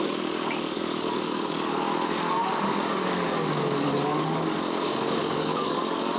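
Kawasaki Barako 3 Fi's air-cooled single-cylinder engine idling steadily at about 1,400 rpm. The idle is set too low, under the 1,600–1,700 rpm a kickstart bike needs, and is being raised at the throttle-body idle screw.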